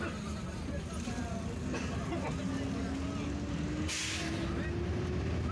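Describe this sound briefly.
City bus engine running under way, heard from inside the cabin, its pitch rising steadily as the bus picks up speed.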